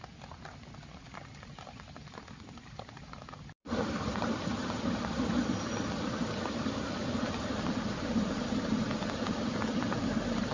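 Rain falling: a light patter with scattered drops at first, then, after a cut about four seconds in, a louder steady rain hiss.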